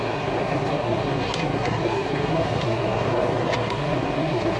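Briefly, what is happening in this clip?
Steady hum of air-conditioning equipment running, with a few brief clicks and taps from handling multimeter test leads.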